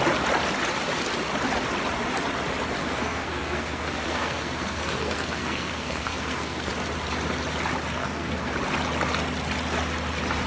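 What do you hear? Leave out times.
Sea water washing and lapping against the rocks of a jetty, a steady wash.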